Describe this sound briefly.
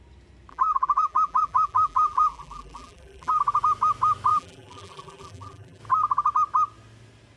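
Zebra dove (perkutut) singing.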